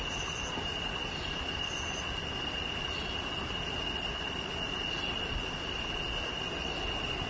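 Crickets trilling steadily in one continuous high-pitched tone over a faint even background hiss.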